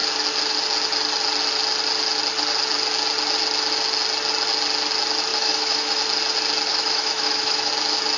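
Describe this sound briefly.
Electric drill motor running steadily at speed, spinning a metal can as the spinner head of a homemade cotton-candy maker.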